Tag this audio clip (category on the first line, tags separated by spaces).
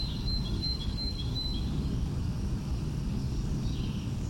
Soundscapes > Nature
data-to-sound sound-installation phenological-recording nature field-recording weather-data modified-soundscape Dendrophone raspberry-pi natural-soundscape alice-holt-forest soundscape artistic-intervention